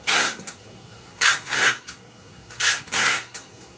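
Packing tape pulled off a handheld tape dispenser onto a cardboard box in short ripping strokes, about four pulls.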